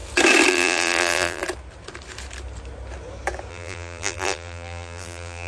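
A handful of buttons clattering together in a burst of rattling lasting about two seconds at the start, followed by a few single light clicks.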